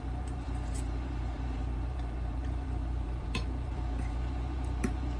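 Noodles being chewed, with a few sharp clicks of a metal fork against the bowl, the loudest about three and a half seconds in, over a steady low hum.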